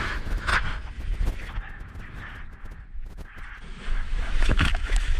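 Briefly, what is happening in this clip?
Wind rumbling on an action-camera microphone out on choppy seawater, with water sloshing and splashing around a surfboard.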